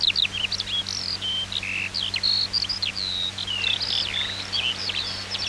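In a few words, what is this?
songbirds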